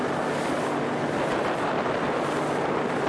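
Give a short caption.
Small motorboat's engine running steadily at cruising speed, a constant drone under a rushing noise, with wind buffeting the microphone.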